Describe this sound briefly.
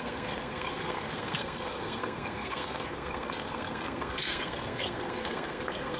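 House sparrows chirping.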